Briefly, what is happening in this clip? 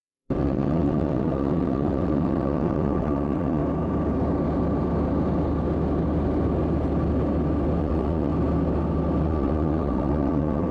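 Airliner cabin noise in flight.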